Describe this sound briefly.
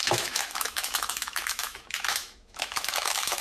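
Sealed plastic bags of LEGO bricks crinkling as hands pick them up and handle them, in three long stretches with small clicks from the loose bricks shifting in between.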